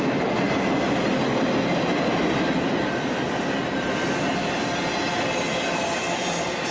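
A CSX intermodal freight train's double-stack container cars and trailer cars rolling past close by. The steel wheels make a loud, steady noise on the rail.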